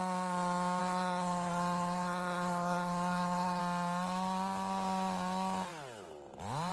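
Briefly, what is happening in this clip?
Two-stroke petrol chainsaw cutting through a felled coconut palm trunk.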